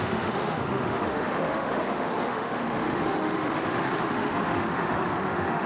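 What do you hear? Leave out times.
A pack of Bomber-class stock cars racing together, their engines running loud and steady.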